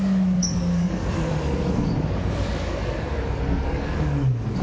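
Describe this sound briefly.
Front-load garbage truck's engine revved to drive the hydraulics while the lift arms lower an emptied dumpster.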